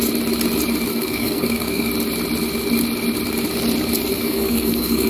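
Homemade Bedini motor-generator built from a brushed fan motor, running with a steady, even hum.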